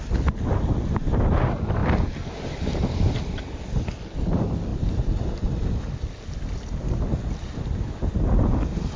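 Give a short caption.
Wind buffeting the microphone over waves washing and splashing against rocks.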